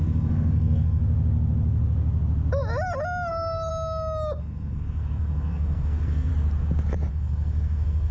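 Brahma rooster crowing once, about two and a half seconds in: a wavering, rising start, then a long held note that cuts off sharply. A steady low drone runs underneath and stops shortly before the end.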